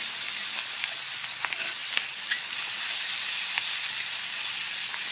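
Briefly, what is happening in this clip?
Sausages, onions and green peppers sizzling steadily in oil in a cast iron skillet, with a few light clicks of a metal spatula being worked through the pan.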